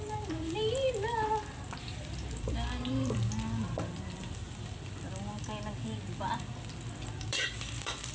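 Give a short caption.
Chopped garlic sizzling in a little oil in a steel wok.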